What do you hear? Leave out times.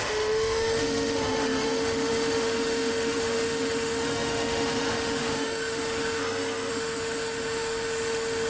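Milling machine spindle starting up.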